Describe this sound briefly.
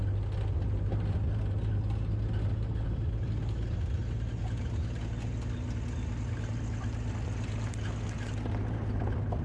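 A motor vehicle on the move.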